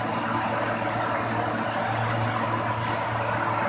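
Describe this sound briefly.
Steady low machine hum with an even hiss over it during GTAW (TIG) welding of a pipe joint: the welding power source running while the arc burns.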